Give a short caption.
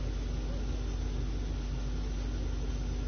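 Woodworking machinery running steadily in the shop: a constant low hum with a steady mid-pitched tone over an even hiss.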